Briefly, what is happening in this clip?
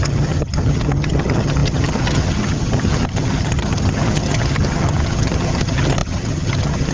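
Loud, steady rush of rain and riding wind over the microphone of a motorcycle on a wet road in heavy rain.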